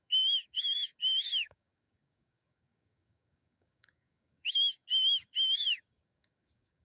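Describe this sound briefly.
A person whistling to call back a dog: three short, high whistles, the last one longer and dropping in pitch.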